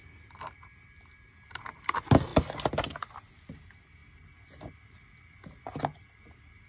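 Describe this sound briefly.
Handling of a wet Asus Eee PC netbook.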